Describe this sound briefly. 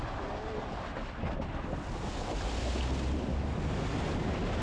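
Jeep engine pulling through a water crossing, its pitch rising and falling, with water splashing and rushing around the vehicle and wind buffeting the microphone.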